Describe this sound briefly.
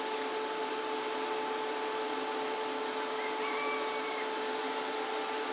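Machinery of a wood-processing and lacquering workshop running steadily: a constant mechanical drone with a thin high whine over it.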